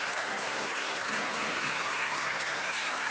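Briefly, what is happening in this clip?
An audience of students clapping, a steady round of applause.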